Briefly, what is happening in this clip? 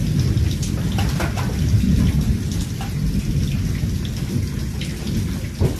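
Heavy rain falling steadily in a thunderstorm, with many close drops ticking.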